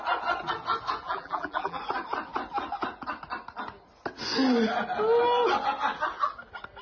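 A person laughing in quick repeated bursts. After a sudden break about four seconds in, a voice makes drawn-out notes that bend up and down.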